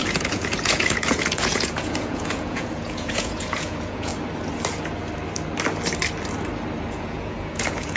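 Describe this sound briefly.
Irregular squishing, crinkling and small clicks of epoxy resin work: a squeeze bottle dispensing white resin, and plastic drop sheeting being handled, over a steady low hum.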